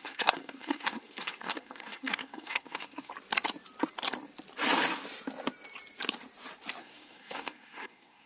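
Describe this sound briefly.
Hands kneading a large mass of soft, sticky bread dough in a metal basin: irregular squelches and slaps as fists push and fold into the dough.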